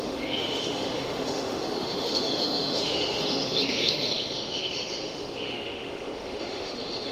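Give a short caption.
Outdoor ambience: a faint, steady background hiss fading in, with several birds chirping and calling on top.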